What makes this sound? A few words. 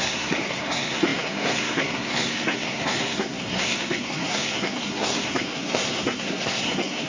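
paper cup machine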